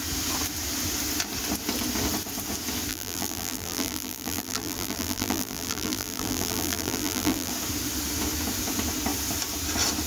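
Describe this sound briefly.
Small dried papads frying in hot oil in a karahi: a steady sizzle full of small crackling pops.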